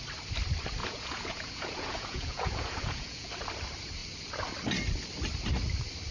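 Shallow lake water splashing and sloshing as a person wades beside an inflatable canoe and handles it, with irregular small splashes and low bumps. One sharp knock comes about four and a half seconds in.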